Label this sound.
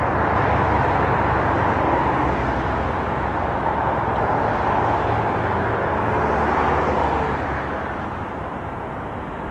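traffic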